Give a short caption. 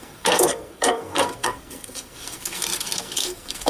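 Steel ER32 collet nut being tightened with a spanner on a mini-lathe collet chuck, closing the collet onto a small screw: irregular metallic clicks and short scrapes of steel on steel, coming in several bursts.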